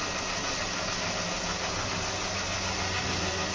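Philips electric hand mixer on its stand with a rotating bowl, its motor running steadily with a low hum as the twin beaters churn cream that is turning into butter.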